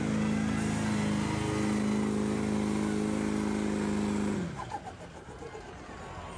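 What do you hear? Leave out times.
Chevrolet Silverado 2500 HD pickup's Duramax diesel V8 under full load, pulling a weight-transfer sled. The engine holds a steady pitch and grows louder.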